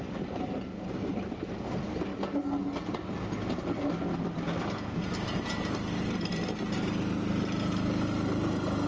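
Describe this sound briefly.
Passenger coaches of a steam-hauled train rolling past close by: a steady rumble of wheels on rails with repeated clicks as the wheels cross rail joints.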